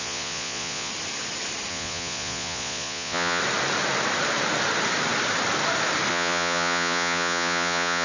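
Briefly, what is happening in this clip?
Steady rushing of heavy water from rain-swollen waterfalls cascading over rocks and steps.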